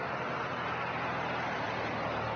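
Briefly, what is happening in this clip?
A car's engine and road noise, steady.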